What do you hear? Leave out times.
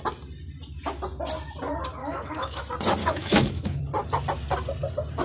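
A flock of Aseel chickens clucking and calling continuously, several birds at once, with a few sharp knocks.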